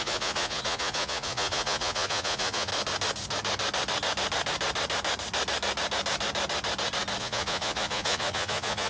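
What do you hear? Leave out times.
Spirit box sweeping through radio stations: a steady hiss of static chopped into rapid, even pulses.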